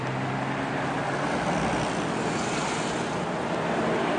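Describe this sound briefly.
Road traffic on a busy highway: steady roadway noise with the engine hum of passing cars and trucks.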